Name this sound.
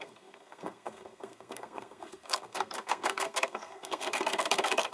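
drill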